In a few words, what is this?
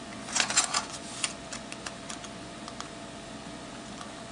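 paper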